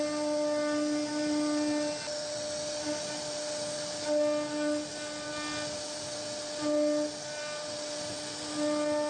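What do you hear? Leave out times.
CNC router spindle milling a carved pattern into a wooden door panel. It is a steady whine that drops in and out irregularly as the bit loads and unloads, over the hiss of the cutter chipping wood.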